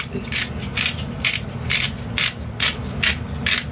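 A hand-twisted pepper mill grinding pepper in a steady run of short strokes, about two or three turns a second.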